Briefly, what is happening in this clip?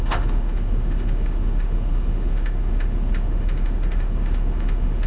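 Semi truck's diesel engine idling, a steady low rumble heard from inside the cab, with a few small clicks and knocks now and then.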